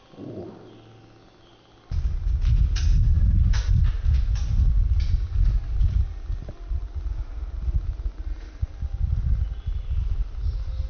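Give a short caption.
A loud, uneven low rumble on a handheld camera's microphone as it is carried while walking.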